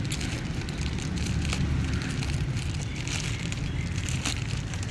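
Plastic packaging wrap and tape crinkling and tearing as they are pulled off by hand, a run of quick crackles with a few sharper snaps, over a steady low rumble.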